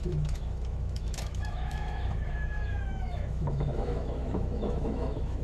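A rooster crowing once: a single long call about a second in, lasting under two seconds, its pitch sinking at the end. Near the end come light knocks and scrapes of a wooden spatula stirring in a metal frying pan.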